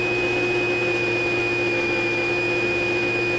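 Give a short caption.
Motor and propeller of a radio-controlled plane in steady cruise, heard close up from a camera on board: a loud, even drone with a high whine above it, holding nearly the same pitch throughout.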